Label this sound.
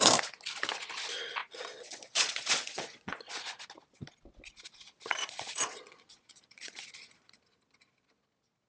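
hand tool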